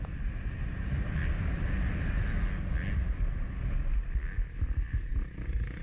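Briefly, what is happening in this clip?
Motocross bike engine revving up and down under race load, heard through an onboard action camera's microphone with heavy wind buffeting.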